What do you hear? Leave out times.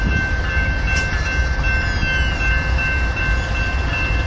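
BNSF intermodal freight train rolling past at a grade crossing: a steady low rumble of wheels on rail.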